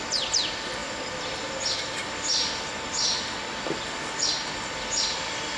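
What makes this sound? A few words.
bird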